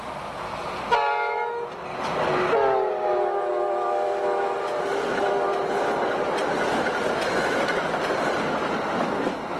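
New Jersey Transit ALP-44 electric locomotive sounding its multi-tone air horn, a short blast about a second in and then a longer one of about three seconds that dips slightly in pitch. Then comes the steady noise of its passenger coaches rolling past on the rails.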